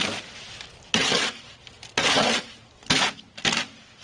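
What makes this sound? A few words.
concrete mixing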